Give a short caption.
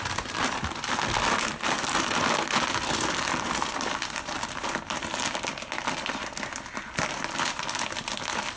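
Thin clear plastic wrapper around a long foam sponge crinkling as hands squeeze it and pull it open.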